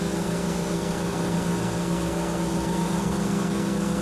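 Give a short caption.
Doosan DNM 5700L vertical machining centre roughing 6Al-4V titanium with a half-inch end mill under flood coolant: a steady cutting hum with the hiss of coolant spray.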